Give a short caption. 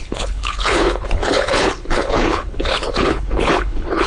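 Soft crunchy ice being bitten and chewed: a dense run of irregular crunches with some scraping, many in quick succession.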